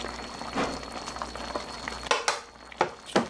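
Spicy braised chicken sauce simmering and bubbling in a shallow electric pan, while chunks of onion and carrot are dropped in by hand, giving a few sharp knocks, the clearest about two to three seconds in.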